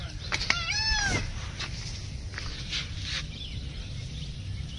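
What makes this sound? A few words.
animal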